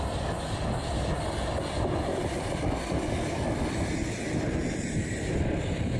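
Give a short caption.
Train passing close by: loud, steady running noise of wheels on rail.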